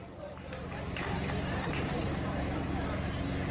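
A steady low hum that builds up about half a second in, with a few faint clicks around the middle.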